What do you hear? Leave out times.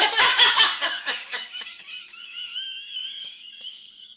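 Hysterical laughter.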